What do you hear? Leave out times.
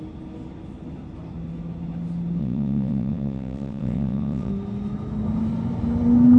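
Siemens NF8U tram's traction drive pulling away.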